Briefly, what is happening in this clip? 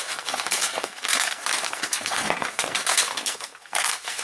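Paper and cardboard packaging crinkling and rustling irregularly in the hands as a folded instruction leaflet is worked out of a battery box.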